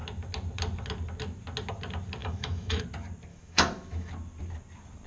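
Rapid, irregular metallic clicking and rattling as the upper blade guard and rip fence of a Grizzly G0513 bandsaw are adjusted, with one sharp clank about three and a half seconds in, over a steady low hum.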